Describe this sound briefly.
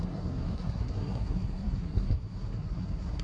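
Engine and road noise inside a moving car's cabin on a wet highway.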